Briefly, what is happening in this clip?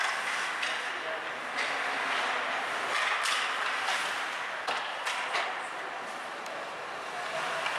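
Ice hockey game sounds: skates scraping and carving the ice in a steady hiss, with sharp clacks of sticks on the puck and the ice scattered throughout, and players' indistinct shouts.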